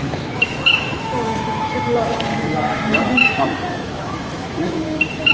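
A bird calling outdoors: a short, high two-note chirp, a faint note then a louder one, repeated four times about every two seconds, with faint voices in the background.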